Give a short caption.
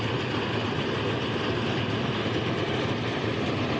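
Engine-driven rice thresher running steadily at a constant speed, loud and unchanging throughout.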